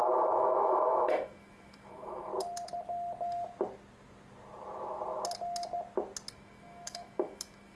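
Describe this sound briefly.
Morse code keyed on a homebuilt 1Watter QRP transceiver with a paddle: a sidetone near 700 Hz under heavy band-limited receiver hiss that cuts in and out with the keying, with light paddle clicks and a few sharp pops.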